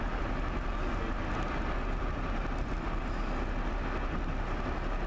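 Steady driving noise of a car moving at speed: a continuous low rumble of road and tyre noise that is strongest in the deep bass.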